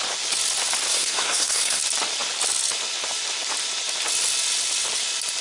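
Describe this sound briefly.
Hands working a wooden gage-block case and its slotted insert on a bench.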